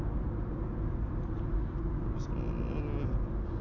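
Steady road and engine rumble inside the cabin of an Infiniti Q50 cruising on the highway, mostly tyre noise and a low drone.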